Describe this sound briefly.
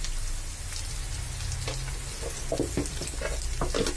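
Eggs frying in hot oil in a pan with onion, green chilli and garlic.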